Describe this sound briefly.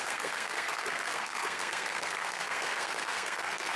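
Concert audience applauding steadily with dense, continuous clapping.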